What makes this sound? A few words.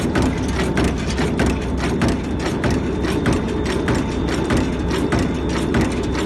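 forging machine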